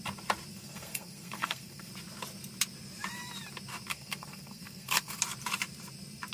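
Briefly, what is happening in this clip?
Gas canister stove burning steadily under a frying pan, with a plastic food packet crinkling and small clicks and knocks as the food is handled.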